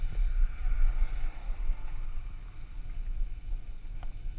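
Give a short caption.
Wind buffeting the microphone of a camera on a moving bicycle: a steady, gusty low rumble, with tyre and road noise beneath it.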